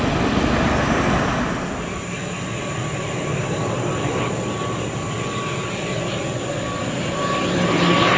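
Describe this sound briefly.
Wings Air ATR 72-600 turboprop airliner approaching and landing: its twin Pratt & Whitney PW127 turboprops give a steady hum and whine that grows louder as the aircraft comes in and touches down, the whine falling slightly in pitch.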